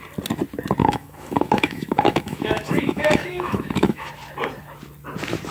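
A pet dog at play, making a quick run of clicks and knocks with short voice-like sounds in the middle.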